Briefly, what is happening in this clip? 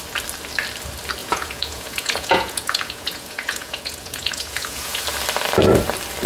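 Battered spring greens and flowers deep-frying in hot oil.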